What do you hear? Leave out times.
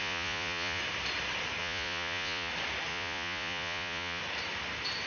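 Freight train's empty open box wagons rolling past: a steady hiss of wheels on rail, with a few faint clicks.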